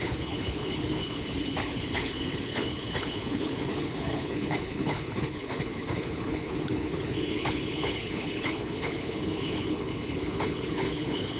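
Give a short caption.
Indian Railways express passenger coaches rolling past close by: a steady rumble of wheels on rail, with irregular clicks as the wheels cross rail joints and a faint high wheel squeal now and then.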